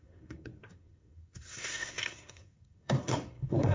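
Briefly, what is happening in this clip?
A combination square being set down and slid on steel angle, and a marker pen drawing lines on the steel.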